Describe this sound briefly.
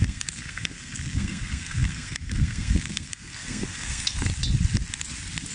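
Minced meat sizzling in hot oil in a cast-iron kazan, with a steel slotted spoon scraping and clinking against the pot as it is stirred.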